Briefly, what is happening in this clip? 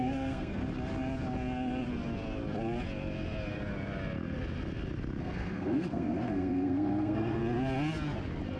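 KTM 125 two-stroke motocross bike engine revving hard, its pitch climbing and dropping over and over as the rider shifts gears and rolls on and off the throttle.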